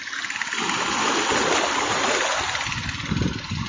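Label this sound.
waves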